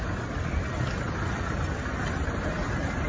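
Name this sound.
street traffic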